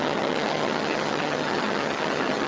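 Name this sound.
running water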